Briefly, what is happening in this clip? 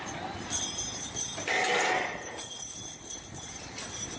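Drilling rig machinery running steadily as the traveling block and top drive move through the derrick.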